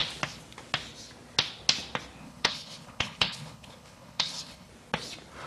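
Chalk writing on a blackboard: a string of short sharp taps and brief scratches, about two a second, as each stroke of an equation goes down, stopping about five seconds in.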